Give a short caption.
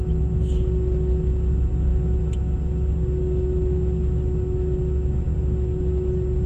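Airbus A319-100's turbofan engines heard from inside the cabin during the climb after take-off: a loud, steady roar with one steady tone over a deep rumble.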